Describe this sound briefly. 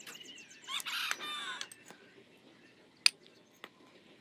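Hand bricklaying: fired bricks clinking and knocking as they are set down.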